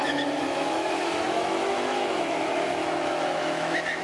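Dodge Challengers, one new and one classic, running hard down a drag strip at full throttle. The engine pitch rises and then drops about halfway through.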